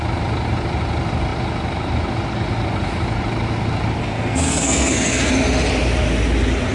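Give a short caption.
Scania coach's diesel engine running with a steady low rumble.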